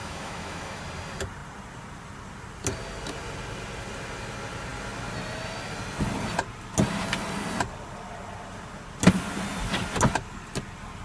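BMW X6 power glass moonroof and sliding sunshade being worked: an electric motor runs, with several clicks and knocks. The loudest knock comes about nine seconds in.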